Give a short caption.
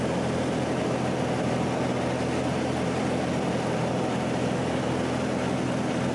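Pitts biplane's piston engine and propeller running steadily in cruise, heard from inside the cockpit as a constant even drone with a wide rushing hiss over it.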